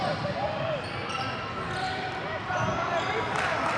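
Basketball game on a wooden indoor court: ball bouncing, sneakers squeaking in short bursts, and players' voices calling out.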